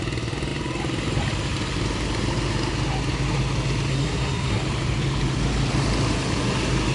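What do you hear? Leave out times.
Motor scooters riding through floodwater, their engines running as they pass, with water thrown up from the wheels.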